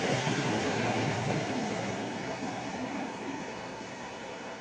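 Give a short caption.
PKP EN57 electric multiple unit passing along the platform.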